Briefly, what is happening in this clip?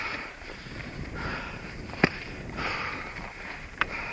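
Footsteps crunching through deep snow in a steady walking rhythm, heard from a helmet camera, with indistinct voices.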